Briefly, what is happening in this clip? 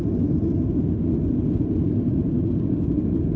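Boeing 737-300 cabin noise at takeoff thrust during liftoff and initial climb: its CFM56-3 turbofan engines and the airflow make a steady low rumble, heard from inside the cabin.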